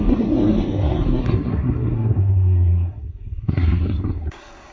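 Lion roaring: a long, deep roar that sinks lower and fades about three seconds in, then one shorter deep grunt about four seconds in.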